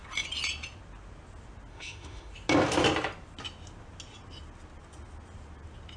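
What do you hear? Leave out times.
Metal parts of a dismantled air compressor pump clinking and scraping as the head and valve plate are lifted off.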